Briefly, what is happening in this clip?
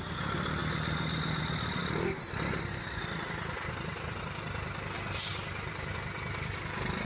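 Heavy truck's diesel engine with a straight-pipe exhaust, loud and revved hard.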